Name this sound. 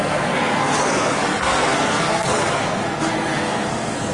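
splashing water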